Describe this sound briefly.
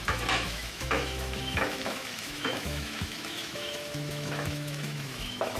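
Crumbled tofu and diced vegetables sizzling in a nonstick frying pan while a spatula stirs and scrapes, giving a steady frying hiss broken by frequent sharp clicks and taps of the spatula against the pan.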